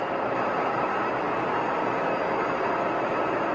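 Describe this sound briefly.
VDF Boehringer DUE 800 heavy engine lathe running, a steady mechanical drone with a high gear whine.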